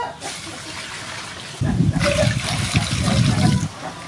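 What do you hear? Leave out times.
Hens clucking.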